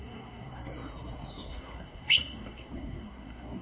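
Bird chirps: a few faint, short, high falling calls in the first two seconds, then one sharp rising chirp a little past the middle, over a faint low rustle.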